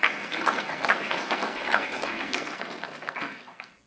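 Audience applauding, many hands clapping at once, the clapping thinning out and dying away near the end.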